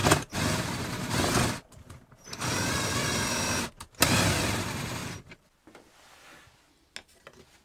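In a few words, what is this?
impact driver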